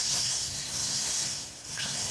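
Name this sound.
stirring spatula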